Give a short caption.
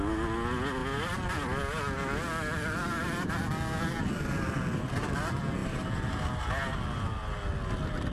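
2015 KTM 125 SX two-stroke dirt bike engine being ridden hard around a motocross track, its pitch climbing and dropping repeatedly as the rider opens the throttle and shifts. Heavy wind rumble on the bike-mounted microphone runs underneath.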